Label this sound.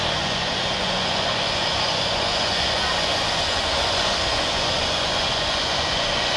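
jet airliner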